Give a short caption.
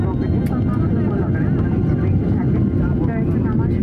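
Cabin noise of a jet airliner taxiing after landing: a loud, steady hum of the jet engines at taxi power, heard from a window seat beside the engine. Passengers' voices murmur underneath.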